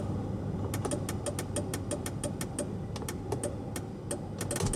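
Turn-signal indicator of a 2005 Mercedes-Benz E-Class ticking steadily in the cabin, a rapid, even run of clicks while the indicator is switched on. A few louder handling knocks come near the end.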